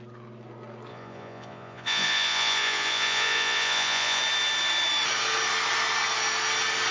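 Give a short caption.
Milwaukee cordless drill spinning an 800-grit sanding disc against a wet plastic headlight lens in a wet-sanding restoration.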